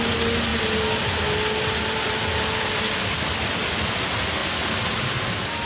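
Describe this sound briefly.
Small waterfall pouring into a pool.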